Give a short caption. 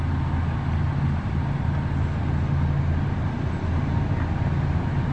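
Diesel engines of heavy road-building machines, a motor grader and a road roller, running steadily with a low, even drone.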